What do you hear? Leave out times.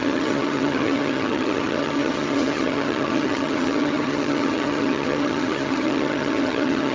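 Bathroom exhaust fan running with a steady hum and a low droning tone.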